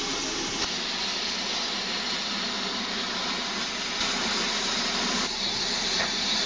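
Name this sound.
steam locomotive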